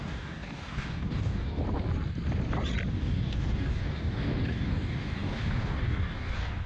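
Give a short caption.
Wind buffeting an action camera's microphone while skiing downhill, mixed with the scrape of skis on snow.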